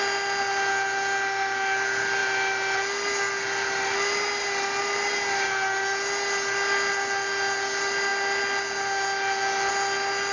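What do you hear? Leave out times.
Handheld rotary tool with a small sanding drum starting up and running at a steady high whine while sanding wood out of a bass guitar's neck pocket to enlarge it.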